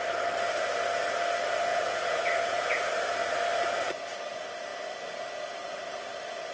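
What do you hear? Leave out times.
A 100AH car battery charger's cooling fan running steadily with a low mains hum while it charges a car battery.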